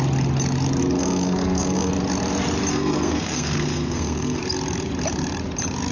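Motor-vehicle engine hum from traffic, steady in pitch, stepping higher about half a second in, then dropping back and fading out about three and a half seconds in, over a steady outdoor hiss.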